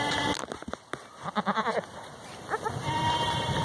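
Boer goats, a doe with her newborn kids, giving short low bleats, one run of calls about one and a half seconds in and another near three seconds. A sharp click about half a second in is the loudest sound.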